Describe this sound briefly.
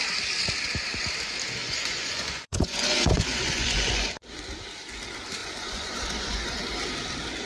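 HO scale model train running on sectional roadbed track: the BNSF GP40-2R locomotive's motor whirring and the freight cars' wheels rattling and clicking over the rail joints.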